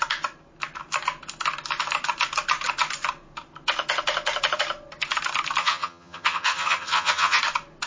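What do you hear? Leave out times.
Redragon K552 Kumara mechanical keyboard with Outemu blue clicky switches, typed on hard and fast.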